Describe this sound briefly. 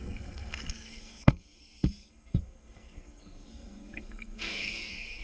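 Water sloshing and splashing as divers come up from underwater into an enclosed air pocket.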